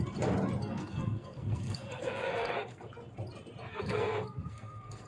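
Auto-rickshaw ride on a rough country road: an uneven low rumble and rattling of the vehicle's body, with a sharp knock from a jolt near the end.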